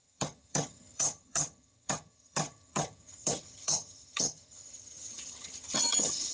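A hammer tapping about ten times, roughly two taps a second, on the freshly fitted cylinder block of a Honda Rebel 250 parallel-twin engine, setting it down onto the crankcase. About six seconds in there is a short clatter with a brief ringing.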